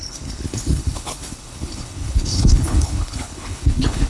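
Handheld microphone handling noise: low rustling and bumps as it is picked up and moved, with a louder thud about two and a half seconds in and a sharp knock near the end.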